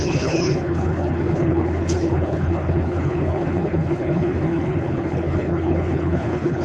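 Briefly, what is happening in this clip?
Steady in-flight cabin drone of a Boeing 737-800, with the noise of its CFM56-7B engines and airflow and a low hum.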